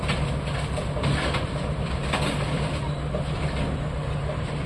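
Tracked excavator's diesel engine running steadily, a low even drone with a few faint clicks over it.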